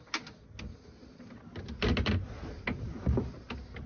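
Clicks and knocks of a small boat's tinted plastic cabin doors being unlatched and swung open by hand, their stainless steel hinges and catch rattling. The loudest knocks come in a cluster about two seconds in and again just after three seconds.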